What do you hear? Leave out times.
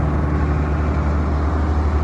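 Diesel engine of a 1995 Ford F8000 fuel tanker truck idling steadily.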